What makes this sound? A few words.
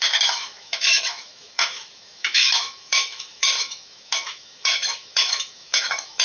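spoon and pan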